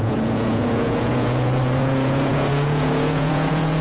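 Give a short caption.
Single-seater race car's engine heard from the cockpit on track.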